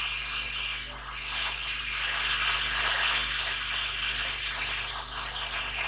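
Hot-air rework gun blowing a steady hiss of hot air onto a laptop motherboard to desolder a shorted capacitor, which is being eased off with tweezers.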